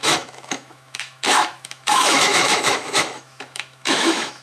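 Bosch 18-volt brushless hammer drill boring a 1.5-inch bit into thick pine, running in short stop-start bursts rather than steadily. The longest burst comes about two seconds in. The drill is cutting out under the heavy load and soon shuts off with a red warning light.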